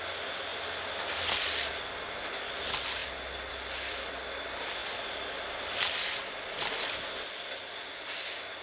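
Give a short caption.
Die-cast cars lapping a vintage orange plastic Hot Wheels track, with the battery-powered booster motors whirring steadily.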